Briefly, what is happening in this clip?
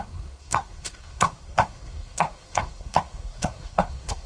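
Knife chopping on a board: a single strike.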